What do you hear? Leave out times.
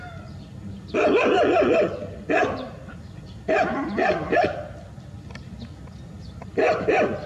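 A group of street dogs barking and yelping in short, loud bursts, some of several quick barks in a row, with quieter gaps between.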